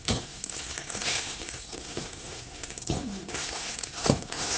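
Plastic wrapping crinkling and rustling as a package is handled, with a couple of dull knocks, one just after the start and one near the end.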